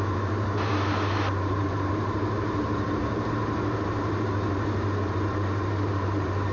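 Steady drone of the Diamond DA42 twin's engines and propellers heard inside the cockpit in level cruise, with a brief hiss about a second in.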